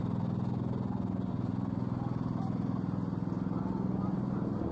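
A small motorcycle engine idling steadily close by, with a fast even putter. It gets a little quieter after a second or two.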